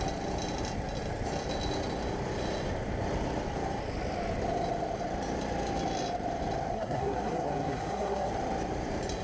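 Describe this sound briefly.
Go-kart engine running under throttle, heard close up from the driver's seat, its pitch rising and falling over and over as the kart speeds up on the straights and slows for corners.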